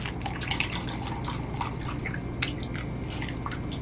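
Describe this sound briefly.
Soy milk dripping and splashing from a squeezed cloth bag of cooked soybean mash into a stainless steel bowl of milk, as the milk is pressed out of the okara pulp for tofu. The drips come irregularly, with a few louder splashes among them.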